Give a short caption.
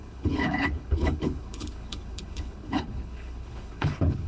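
A rusty steel cleaver and its loose wooden handle scale being handled on a table.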